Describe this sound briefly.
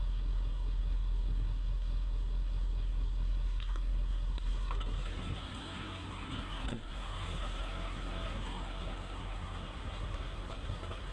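A vehicle engine idling steadily.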